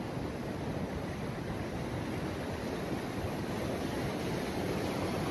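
Steady wash of sea surf, with wind buffeting the microphone.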